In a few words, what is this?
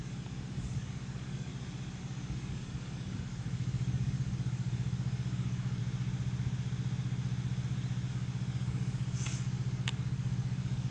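vehicle engine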